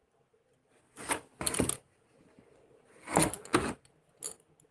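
A paper user manual rustling as it is handled: two bursts of about a second each, then a shorter rustle near the end.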